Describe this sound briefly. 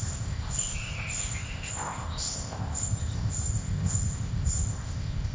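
Forest ambience.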